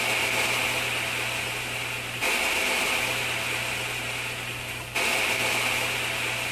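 Frying bacon sizzling: a steady hiss with a low hum underneath. It comes in three stretches, each starting a little louder and fading slightly.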